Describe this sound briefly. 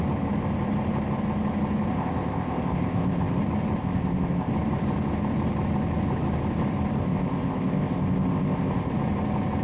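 A 2011 NABI 40-SFW transit bus's Cummins ISL9 diesel engine heard from on board, running at a steady, unchanging speed. Faint high whistling tones come and go over it.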